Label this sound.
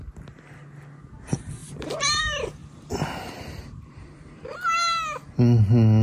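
cat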